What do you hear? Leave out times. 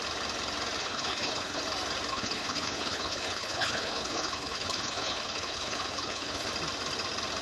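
Diesel tractor engines of a New Holland 5620 and a Sonalika 750 running steadily.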